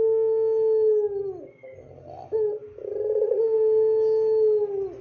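Puter pelung, a white ringneck dove, cooing long drawn-out coos. Twice a brief rolling start swells into a long held note of about two seconds that drops in pitch at its end, with a short note between the two.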